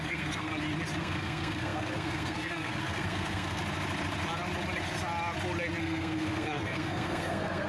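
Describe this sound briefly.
Heavy diesel truck engine idling steadily, a constant low hum, with voices over it at times.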